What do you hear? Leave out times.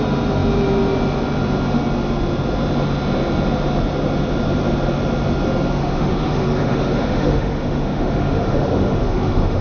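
Alstom Citadis tram running, heard inside the passenger saloon: a steady low rumble and hum, with the traction motors' whine rising and falling as the tram changes speed.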